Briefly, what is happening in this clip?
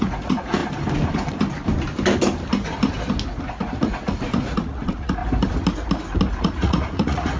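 A room and its contents rattling and creaking as an earthquake shakes the building, over a steady low rumble, with a few sharper knocks.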